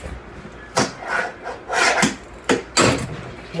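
Fingerboard clacking on a countertop: a few sharp clacks about a second in and near three seconds, with scraping between them.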